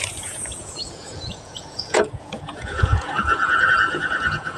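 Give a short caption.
Spinning rod and reel in use for lure fishing.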